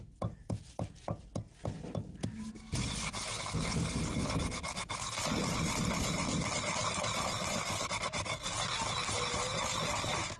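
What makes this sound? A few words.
mortar and pestle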